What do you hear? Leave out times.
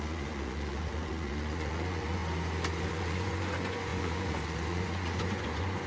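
Caterpillar hydraulic crawler excavator working: its diesel engine runs steadily under a whine that wavers up and down in pitch as the hydraulics dig, swing and dump the bucket. A few sharp clanks from the bucket and linkage.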